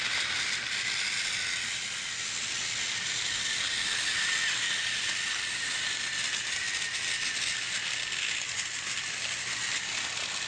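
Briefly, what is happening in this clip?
Battery-powered TrackMaster toy train running on plastic track: a steady whir and rattle of its small motor and gears.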